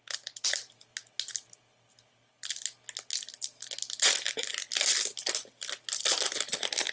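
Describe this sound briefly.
Foil booster pack wrapper of Magic: The Gathering cards being torn open and crinkled by hand.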